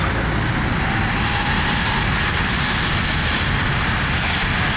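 Jet engines of an IndiGo Airbus A320-family airliner rolling along the runway: a steady rushing jet noise that grows slightly louder and brighter from about two seconds in.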